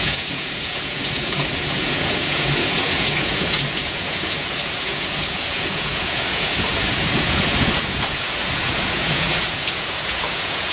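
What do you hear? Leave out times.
Heavy thunderstorm rain pouring steadily, with low thunder rumbling now and then.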